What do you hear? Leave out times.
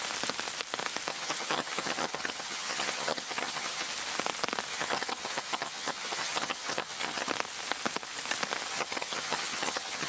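Heavy rain falling steadily, a dense hiss made up of countless close drops landing.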